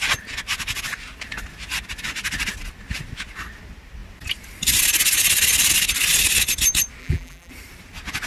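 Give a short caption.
Wire brush scrubbing the wet, rusty steel head of a hatchet to clear off rust loosened in a vinegar-and-soda soak.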